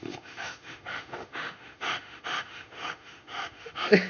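English bulldog panting rapidly, about four breaths a second, with one louder, sharper breath near the end.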